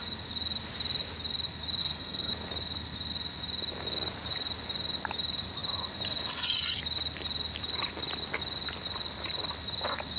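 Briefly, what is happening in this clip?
Crickets chirping steadily, one continuous high trill with a fast fine pulse.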